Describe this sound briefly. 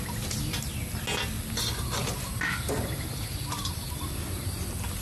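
Metal tongs clinking and scraping against a wire grill rack and a steel tray as grilled eels are lifted off the charcoal.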